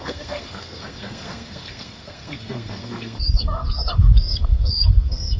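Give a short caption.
Chickens calling.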